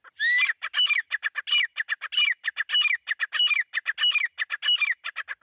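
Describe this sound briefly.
Caged grey francolins (titar) calling.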